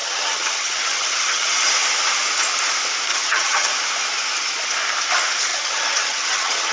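Chairlift machinery running at the bottom station while a chair is boarded and carries away: a steady hiss with a few short clicks and clanks scattered through the middle.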